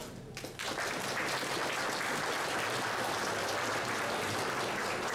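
Audience applauding: a few scattered claps at first, filling out into steady applause about half a second in.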